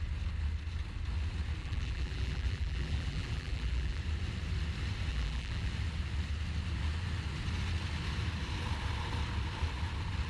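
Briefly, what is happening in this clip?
2015 Ducati Multistrada's V-twin engine running at a steady cruise, heard from on the bike, with a constant low rumble of wind on the microphone.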